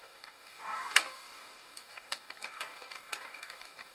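Small scattered clicks and ticks of a screwdriver working on the plastic earcup of a Sennheiser HD598 headphone as a screw is driven back in and the headset is handled, with one sharper click about a second in.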